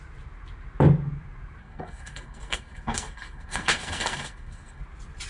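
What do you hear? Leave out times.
Plastic shrink wrap being slit and pulled off a sealed trading-card box, crinkling in short bursts.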